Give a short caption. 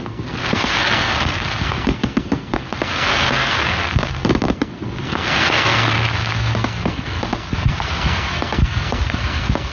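Fireworks going off in a steady barrage.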